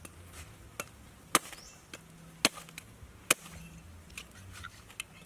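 Meat cleaver chopping through a large fish onto a wooden chopping block: three sharp strikes about a second apart near the middle, with a few lighter knocks around them.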